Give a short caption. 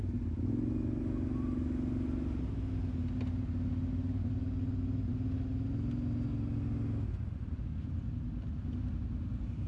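Motorcycle on the move: a steady low engine and wind rumble.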